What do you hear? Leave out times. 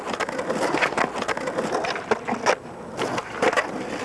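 Skateboard wheels rolling on pavement and concrete, broken again and again by sharp clacks of boards popping, landing and striking curbs.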